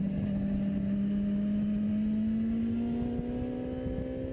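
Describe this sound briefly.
2010 BMW S1000RR's inline-four engine running at high revs under way.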